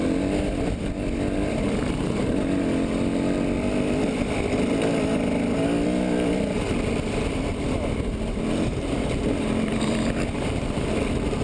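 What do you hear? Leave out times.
Dirt bike engine running as it climbs a rocky trail, its pitch rising and falling continuously with the throttle.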